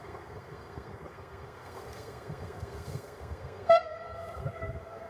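Horn of an approaching Fiat ALn 663 diesel railcar, one long blast that starts sharply about three and a half seconds in and is held for about two seconds.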